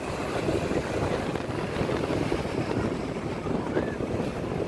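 Ocean surf breaking and washing up the shore in a steady rush, with wind buffeting the microphone.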